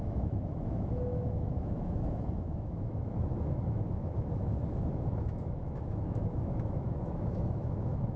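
Steady cabin noise of a Boeing 777 airliner in flight: an even, deep rumble of engines and airflow heard from an economy seat.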